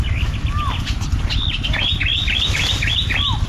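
Birds calling: a quick run of about eight down-slurred chirps in the second half, and a separate short arched whistle about half a second in and again near the end, over a steady low rumble.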